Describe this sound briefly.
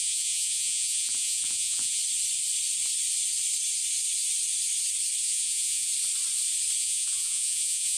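Steady, dense chorus of summer cicadas, a shrill hiss with a fine pulsing texture, with faint scattered clicks underneath.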